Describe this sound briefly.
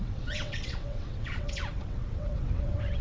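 Birds calling in the bush: many sharp, steeply sweeping chirps and squawks, with a short low whistled note repeated over and over, above a steady low rumble.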